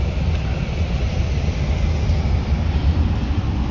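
Steady low rumble inside the cab of a 2019 Ford F-150 with a 2.7-litre EcoBoost engine idling, with the hiss of the climate fan blowing.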